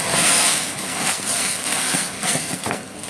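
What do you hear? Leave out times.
A printed shopping bag being tipped out, with thin plastic produce bags rustling and crinkling as groceries slide out onto a tiled floor. A few light knocks come as items land.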